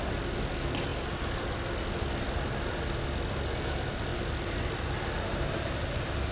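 Loud, steady rumbling background noise of an indoor futsal hall, with a faint steady hum and one faint click about a second in.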